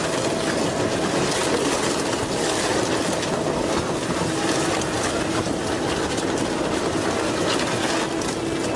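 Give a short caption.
Twin-shaft industrial shredder running under load, its rotors crunching and tearing through a small van's steel body, with frequent cracks and snaps over the steady drone of its drive.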